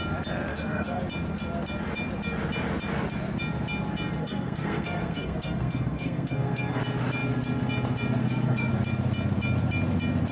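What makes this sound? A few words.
crossing bell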